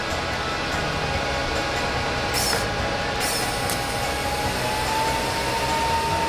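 Stick (arc) welding: the steady crackling hiss of the arc, flaring briefly twice in the middle, with a thin steady whine that rises slightly about five seconds in.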